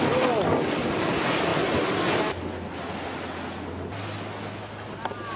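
Open-sea ambience: wind buffeting the microphone and water rushing and splashing as a humpback whale breaks the surface, loudest for the first two and a half seconds. After that it drops off suddenly to quieter wind and waves over a low steady hum.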